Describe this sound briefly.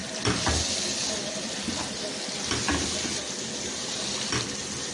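Grated carrots for gajar ka halwa sizzling in ghee in a non-stick wok as they are stirred and turned with a slotted spatula. The milk has cooked away, so the carrots are frying in the fat.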